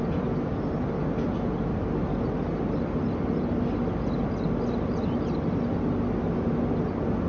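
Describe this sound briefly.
Indian Railways electric locomotive approaching with a steady running rumble, sounding its horn in two long blasts.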